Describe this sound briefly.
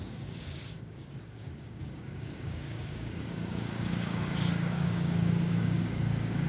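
Pressure washer spraying: a steady hiss of spray over the low hum of the washer's motor.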